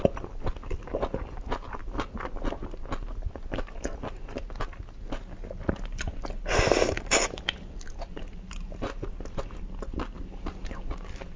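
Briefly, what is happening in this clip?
Close-miked biting and chewing of whole shrimp with the shells on: the shells crunch and crackle between the teeth.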